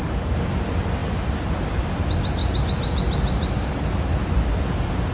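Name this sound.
songbird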